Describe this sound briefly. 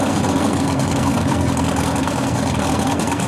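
Loud big-block Chevy V8 of a 900+ hp mud truck running steadily, without revving up, while the truck sits stuck in the mud hole.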